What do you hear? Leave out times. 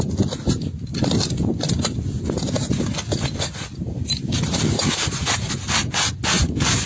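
Small metal chisel scraping and chipping at crumbly stone and packed dirt, a steady run of rough scrapes broken by sharp clicks.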